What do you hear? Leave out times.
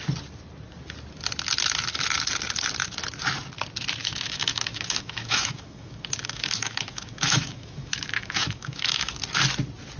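Slime squeezed and worked in the hands, giving quiet bursts of crackling and popping.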